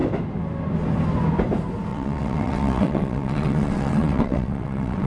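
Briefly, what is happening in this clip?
Diesel railcar running along the line, heard from inside at the front: a steady low engine drone with the wheels clicking over the rail joints.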